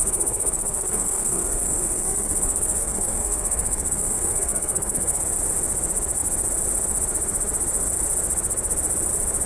Rázcestie pod Bystrou, Unnamed Road, Pribylina, Slovakia - West Tatras, Slovakia: Evening on a Mountain Meadow
Sunny autumn evening on a mountain meadow in West Tatras. Sound of crickets, few bees from nearby small beehive, few birds, wind in coniferous forest, distant creek.